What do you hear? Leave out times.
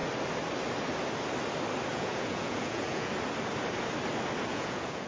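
Suwannee River whitewater rapids rushing.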